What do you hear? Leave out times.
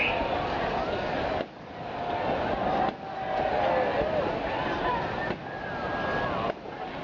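Fireworks going off in a series of bangs, with a crowd of spectators talking close by throughout.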